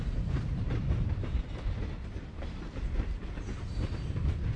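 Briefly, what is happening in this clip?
Freight cars of a manifest train rolling past, a low rumble that swells a few times.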